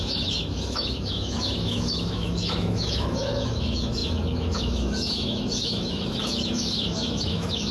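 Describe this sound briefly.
A chorus of small birds chirping.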